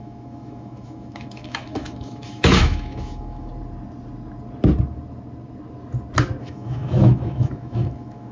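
Hard plastic knocks and clicks as a DJI Osmo Mobile 3 smartphone gimbal is handled and its folding arm and phone clamp are moved, with sharp knocks about two and a half and four and a half seconds in and a softer cluster of clicks near the end.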